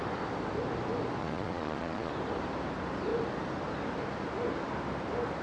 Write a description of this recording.
Mountain between "Cerro la Conejera" and "San José de Bavaria" to the northwest of Bogotá. Environment close to the city, wind, birds, barking dogs, motorcycles, buses and cars traveling on the road in the distance.